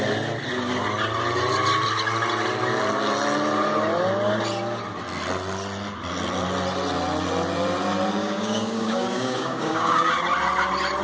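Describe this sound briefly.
Small pickup doing burnouts and donuts, its engine held at high revs while the rear tyres squeal and wail against the concrete.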